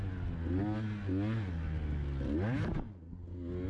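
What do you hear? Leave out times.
KTM 150 XC-W's single-cylinder two-stroke engine under way, revving up and down constantly as the throttle is worked and gears change on rough trail.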